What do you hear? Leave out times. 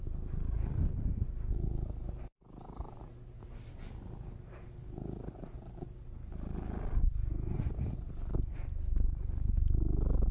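Domestic cat purring close up.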